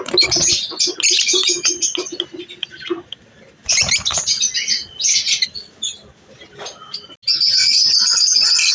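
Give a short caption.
A flock of caged African lovebirds (peach-faced, Fischer's and masked) chattering: rapid, shrill chirps in bursts.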